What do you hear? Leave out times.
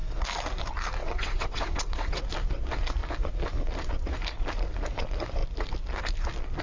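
Close-miked crunchy chewing of a crisp-shelled cigar shrimp roll: a fast, irregular run of sharp crackles as the crispy shell breaks between the teeth.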